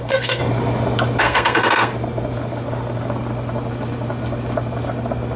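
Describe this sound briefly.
Metal spoon scraping and knocking tuna out of a tin can over a skillet.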